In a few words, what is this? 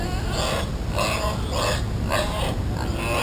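pig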